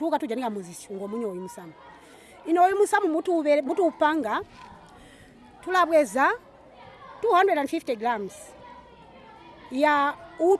Mweezya Primary School, Sinazongwe, Zambia - Cleopatra's Chemistry...
Cleopatra of Mweezya Women’s Club gives us an impressively detailed presentation about the women’s production of organic pesticides… this will be one of the recordings, which we later take on-air at Zongwe FM in a show with DJ Mo...